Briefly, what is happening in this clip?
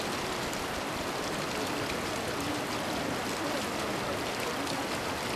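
Steady rush of running water with no rhythm or pitch.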